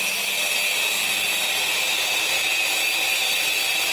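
Electric disc cutter running steadily with a high-pitched whine as it cuts grooves (chases) into a wall for electrical conduit.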